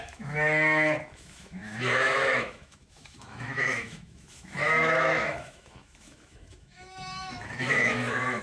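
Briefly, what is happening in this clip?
Suffolk sheep bleating: about fifteen separate calls, some low and some higher-pitched, several with a wavering quaver.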